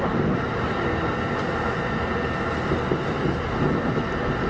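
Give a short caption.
Kintetsu 1201 series electric train running between stations: steady motor and gear tones over wheel and rail noise.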